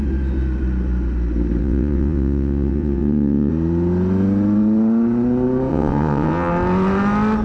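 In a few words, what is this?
motorcycle engine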